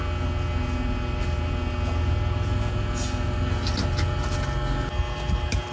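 Steady low electrical hum, with a few light clicks and taps of small tools and parts being handled on a workbench, mostly in the second half.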